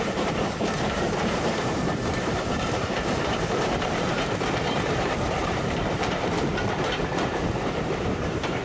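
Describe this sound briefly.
Passenger train coaches running past close by, wheels clicking rhythmically over the rail joints.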